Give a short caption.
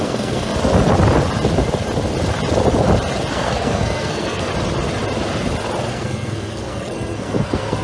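AW159 Wildcat helicopter running, a high steady turbine whine over loud rotor and engine noise.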